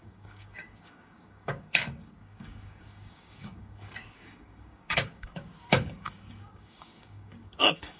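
A handful of short metallic clinks and knocks from a wrench and socket on car wheel bolts during tightening in a star pattern, spread out with quiet gaps between them.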